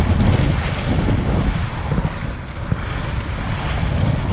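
Wind buffeting the microphone of a camera on a moving bicycle, a loud, gusty rumble, with small river waves washing onto the shore beneath it.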